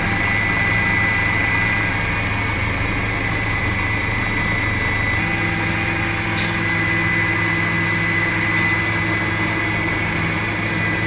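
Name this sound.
helicopter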